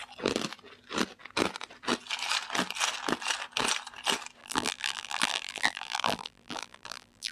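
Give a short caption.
Hard ice cubes being bitten and chewed close to a clip-on microphone.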